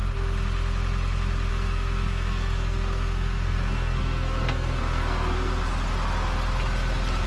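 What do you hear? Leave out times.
New Holland skid steer's diesel engine idling steadily.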